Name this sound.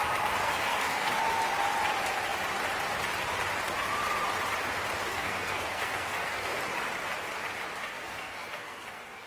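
applause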